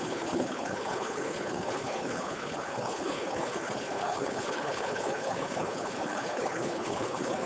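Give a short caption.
Johnford ST-80CX CNC slant-bed lathe running, a steady mechanical noise with no clear pitch.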